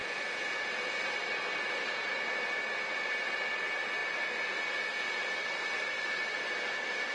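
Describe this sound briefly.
The twin General Electric J79 turbojets of a parked F-4EJ Phantom II idling: a steady jet whine with two high, constant tones over a rushing noise, unchanged throughout.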